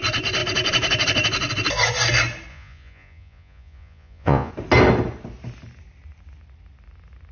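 Hacksaw cutting through cast aluminum, a fast run of rasping strokes for about two and a half seconds as the casting is sawn free of its excess metal. A little past the middle come two sharp knocks about half a second apart.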